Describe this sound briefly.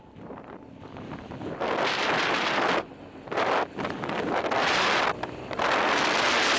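Wind buffeting the microphone of a camera on a moving motorcycle.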